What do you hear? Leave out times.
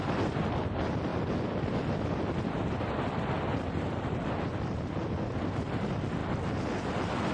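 Steady wind rushing over the microphone of a moving vehicle driving along an open road, with no change in level.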